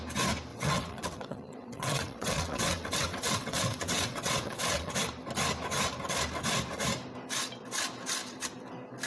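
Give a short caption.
A raw carrot being grated on a metal box grater.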